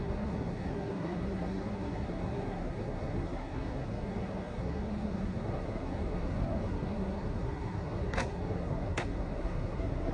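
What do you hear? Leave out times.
Inside a moving New York City Subway 1-train car: steady running noise with an air-conditioning hum and a steady low tone.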